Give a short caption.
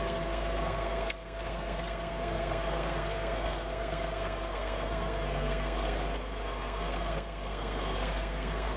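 Massey Ferguson tractor's diesel engine running steadily under load while pulling a reversible plough, with a steady high whine over the engine note.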